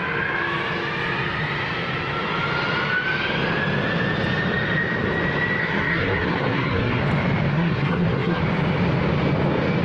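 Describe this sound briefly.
Boeing 767-300ER's twin Pratt & Whitney PW4000 turbofans spooling up to takeoff thrust.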